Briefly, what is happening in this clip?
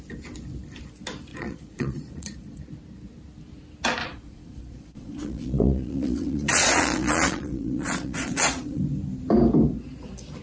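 Screwdriver and small screws clicking and scraping against the cast-iron motor housing of a Hitachi bench grinder as the cord clamp and switch plate screws are worked loose, in scattered short taps.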